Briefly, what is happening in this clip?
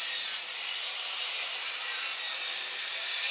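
Craftsman miter saw starting with a rising whine and its blade cutting through two stacked pine boards at once.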